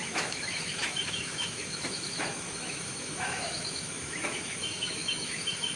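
Outdoor ambience of insects chirping in short pulsed trills, with bird calls and a few faint clicks over a steady background hiss.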